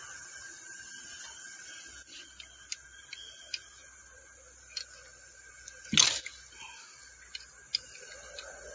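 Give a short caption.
Surface grinder running with a steady whine, resurfacing a hydraulic gear pump housing.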